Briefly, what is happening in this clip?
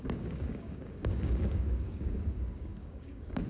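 Aerial firework shells bursting.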